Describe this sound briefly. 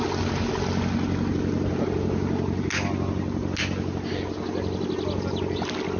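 Small river cruiser's engine running at low speed, a steady low drone that grows louder as the boat comes close and passes.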